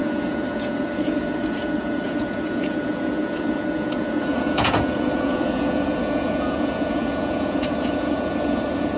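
Steady mechanical hum of a running machine, with constant tones over a low whir, and a single knock about four and a half seconds in.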